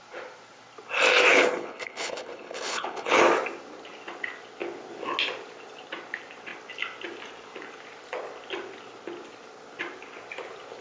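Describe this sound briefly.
Close-miked eating of cabbage leaves from marsh snail soup with chopsticks: four loud, wet slurps.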